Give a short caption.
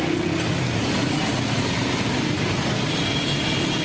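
Jammed road traffic: engines of cars, auto-rickshaws and motorcycles running.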